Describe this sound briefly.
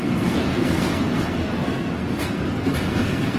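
Freight train of pocket wagons carrying lorry semitrailers rolling past close by: a steady rumble of steel wheels on the rails with scattered clicks as the wagons go by.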